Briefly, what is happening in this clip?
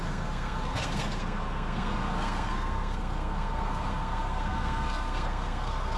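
Crab boat's engine running steadily with a steady whine above it, and a few scattered knocks from crab pot gear being handled on deck.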